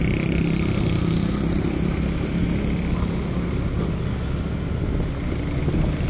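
Street traffic: engines of cars and motorcycles creeping along in heavy traffic, a steady low engine hum over road noise.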